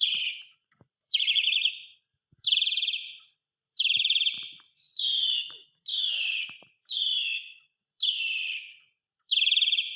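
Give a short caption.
Pied starling (jalak suren) singing loudly: a varied run of whistles and harsh notes.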